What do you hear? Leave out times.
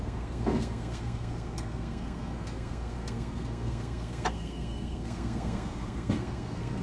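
Steady low background hum of a shop interior.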